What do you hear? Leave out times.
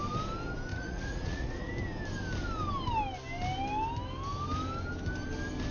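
Fire engine's siren wailing, heard from inside the cab over the engine's steady rumble.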